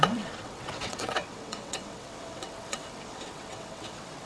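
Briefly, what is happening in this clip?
Socket ratchet clicking as the wiper-arm nut is turned.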